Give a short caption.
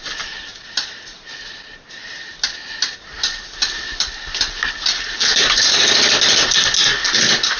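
Paintball markers firing in rapid strings of sharp pops.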